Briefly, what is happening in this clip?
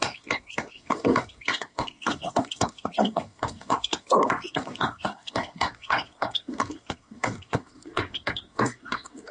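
Aseel chicks peeping in short high chirps while beaks tap rapidly at grain in a plastic feeder. An adult hen clucks now and then.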